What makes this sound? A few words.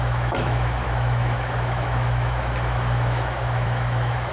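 playing cards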